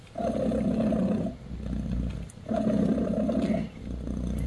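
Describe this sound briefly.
British Shorthair cat purring in a steady rhythm.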